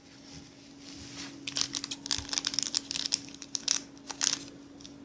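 Foil seasoning sachet crinkling as it is handled, a dense run of sharp crackles starting about one and a half seconds in.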